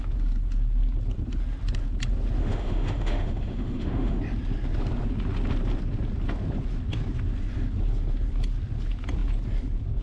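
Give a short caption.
Wind buffeting a GoPro's microphone while riding a mountain bike down a dirt trail: a steady low rumble with frequent small clicks, knocks and rattles from the bike going over rough, rocky ground.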